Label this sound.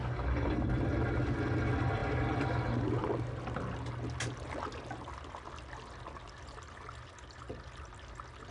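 water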